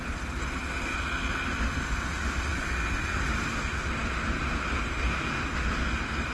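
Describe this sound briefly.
Wind rushing over the microphone of a camera riding on a moving motorcycle, with the motorcycle engines running steadily underneath.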